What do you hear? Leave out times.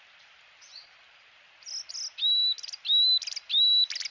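Varied tit calling in several bursts of quick repeated high chirps, each note dropping sharply in pitch, over a steady high background hiss.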